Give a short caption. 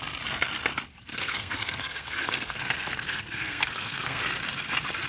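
Plastic wheels of a toy dirt bike rolling and scraping over rough brick and stone as it is pushed by hand, in spurts of gritty noise with short pauses between them.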